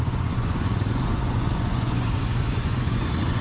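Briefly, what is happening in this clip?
Royal Enfield Himalayan's single-cylinder engine running steadily at low speed in slow traffic, heard from the rider's seat, with the sound of other motorcycles around it.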